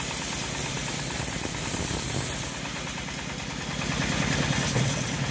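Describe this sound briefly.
Stationary engine driving a homemade band sawmill, running steadily with the saw blade going.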